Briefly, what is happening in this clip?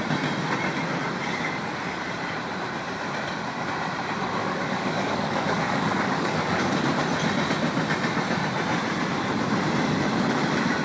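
Covered hopper cars of a Union Pacific grain train rolling past at close range: a steady rolling noise of steel wheels on rail, with quick repeated clicks as the wheels pass.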